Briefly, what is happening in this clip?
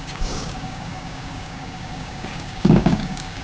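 Folded paper units of 3D block origami rustling and clicking as they are handled and pushed together.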